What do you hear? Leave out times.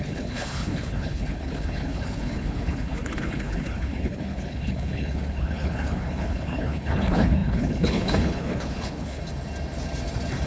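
Freight train cars (covered hoppers and tank cars) rolling past, with a steady low rumble and the clickety-clack of wheels over the rail joints.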